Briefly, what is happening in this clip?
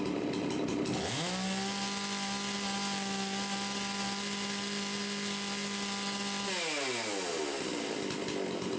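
Stihl MS460 two-stroke chainsaw held at full throttle with no load while its high-speed carburettor screw is adjusted.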